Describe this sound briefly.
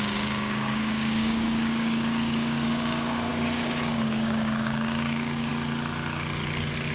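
Monster truck engine running hard at high revs with a steady drone.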